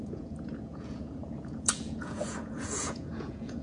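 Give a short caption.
A person chewing and biting food with wet smacks and crunches, irregular and close.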